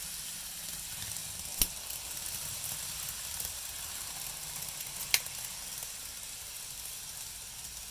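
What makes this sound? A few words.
model train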